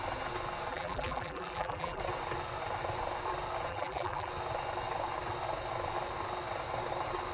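Electric stand mixer running steadily, beating flour, powdered sugar and vegetable shortening as the mix starts to clump into larger lumps on its way to a dough.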